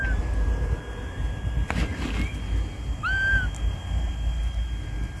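Kitten meowing twice: two short, high mews a few seconds apart, each rising in pitch and then levelling off, with a faint click between them.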